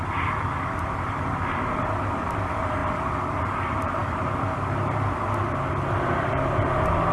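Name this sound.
engine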